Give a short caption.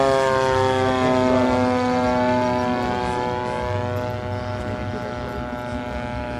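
VVRC 20cc gasoline twin-cylinder engine and propeller of a Robin Hood 80 RC model airplane in flight, running at a steady throttle.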